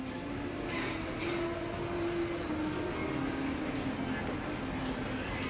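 Coin-operated kiddie carousel ride running: a steady mechanical hum with a faint high whine.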